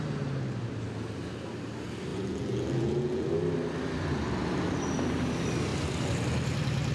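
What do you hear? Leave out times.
Audi R8 Spyder's engine revved hard again and again at low road speed, each rev rising in pitch and falling back.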